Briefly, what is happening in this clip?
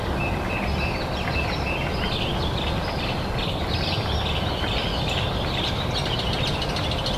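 A pot of water bubbling at a boil, a steady low bubbling, with birds chirping in the background.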